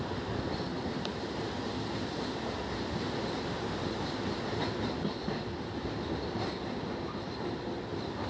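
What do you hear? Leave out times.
Train running across a steel truss bridge, heard from inside a moving coach: a steady, loud rumble of wheels on rails with a few faint clicks.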